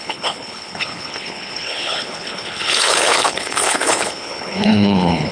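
A man slurping spicy pineapple-and-chili broth straight from the rim of a bowl: a loud wet slurp lasting about a second and a half midway, followed by two short hums from the eater. Crickets chirp steadily in the background.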